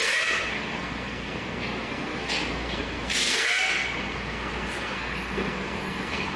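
A few short bursts of compressed-air hiss, some with a faint rising squeal, over a steady low machine hum.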